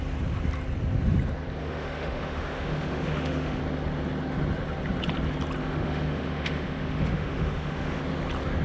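Low steady engine hum under wind noise on the microphone, with a few light clicks about halfway through.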